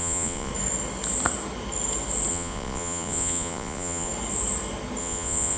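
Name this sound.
insect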